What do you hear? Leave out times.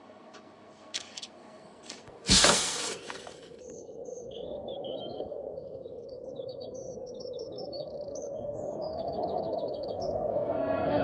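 Housefly buzzing, a wavering hum with many overtones that grows steadily louder.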